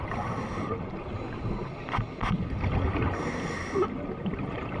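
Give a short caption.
Scuba regulator breathing heard underwater through a camera housing.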